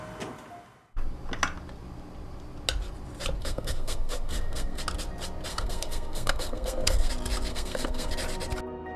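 Craft-knife blade and sandpaper scraping the surface of a cured resin 3D-printed bust in quick, rough strokes. They start about a second in and stop shortly before the end.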